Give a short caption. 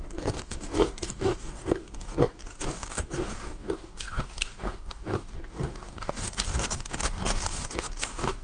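Close-up chewing of a mouthful of crumbly frozen food: a quick, steady run of crunches.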